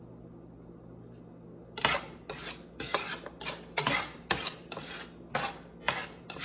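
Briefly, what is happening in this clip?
A spatula scraping and knocking against a frying pan as chopped onions are stirred.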